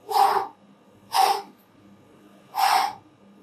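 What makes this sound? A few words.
breathing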